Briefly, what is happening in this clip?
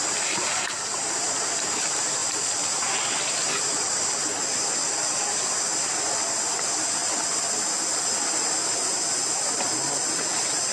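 Steady, high-pitched insect chorus, a continuous shrill chirring of crickets or cicadas.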